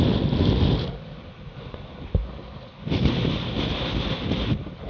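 Wind buffeting the microphone of a camera mounted low on a Laser Radial dinghy's hull, with water rushing and splashing against the hull as the dinghy goes over on its side. The noise drops away for about two seconds in the middle, broken by a single sharp knock, then comes back.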